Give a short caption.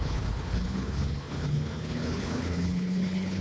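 Caterpillar C7 Acert inline-six turbo diesel running on an engine test stand, a steady idle.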